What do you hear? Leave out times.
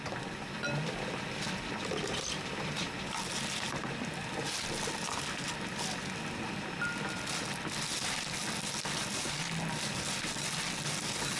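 A wooden spoon tapping and scraping against a glass mixing bowl as sauce and noodles are stirred.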